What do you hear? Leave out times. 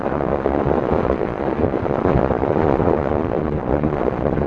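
Wind rushing over the bike-mounted camera's microphone as a mountain bike rolls fast downhill on asphalt, a steady, gusting roar.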